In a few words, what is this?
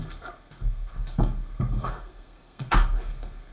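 dog paws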